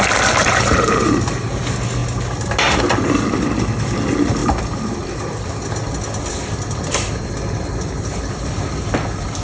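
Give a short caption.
Rice and chicken broth bubbling at a boil in a steel pot, a steady watery hiss as the grains cook down and soak up the water before being steamed on dum.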